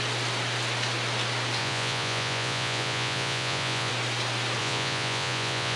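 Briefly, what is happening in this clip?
Steady rain pattering on a porch roof, an even hiss with no breaks, over a steady low hum.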